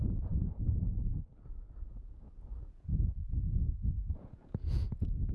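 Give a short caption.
Strong wind buffeting the microphone.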